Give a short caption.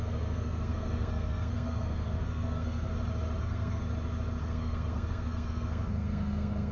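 Tractor engine running steadily under load, heard from inside the cab while it pulls a wheel hay rake.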